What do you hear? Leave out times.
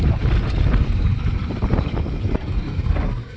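Wind buffeting the action camera's microphone while a mountain bike rides down a dirt trail, with steady tyre rumble and frequent knocks and clatters from the bike over bumps.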